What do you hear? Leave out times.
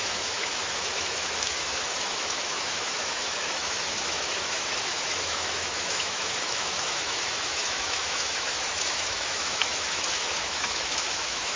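Steady rain falling: an even hiss with scattered small drop ticks.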